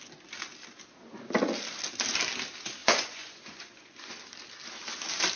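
Cardboard board-game box being opened and its contents handled: rustling and scraping, with two sharp knocks about a second and a half apart.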